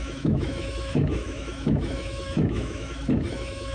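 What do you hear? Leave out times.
Epson direct-to-garment inkjet printer printing onto a shirt.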